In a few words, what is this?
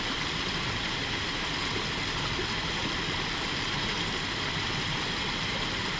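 stream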